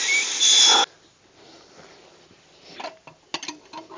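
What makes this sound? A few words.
tyre deflating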